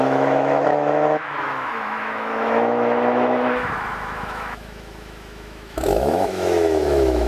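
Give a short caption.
Volkswagen Golf GTI Mk7's turbocharged 2.0 TSI engine through an aftermarket Baq Exhaust turbo-back exhaust with active valves. With the valves open it gives a string of quick free revs, each rising sharply and falling away.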